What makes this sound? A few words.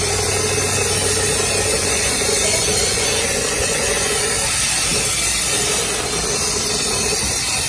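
powder coating gun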